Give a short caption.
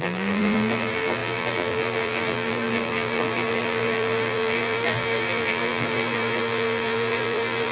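Countertop blender running, churning soda, cherries, chocolate and candy.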